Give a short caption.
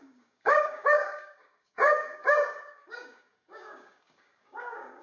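German Shepherd barking at a finger puppet: a series of short barks, several coming in quick pairs.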